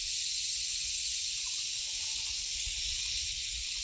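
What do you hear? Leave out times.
Steady, high-pitched, unbroken chorus of insects.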